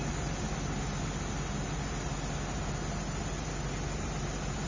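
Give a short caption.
Diesel engine of a Sumitomo hydraulic excavator running steadily with an even low drone.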